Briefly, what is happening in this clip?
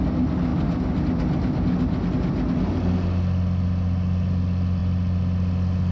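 Large farm diesel engine running under steady load.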